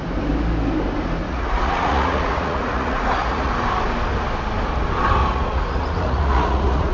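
Car engine and road noise heard from inside the cabin as the car moves off and drives along a city street, a steady low rumble growing slightly louder.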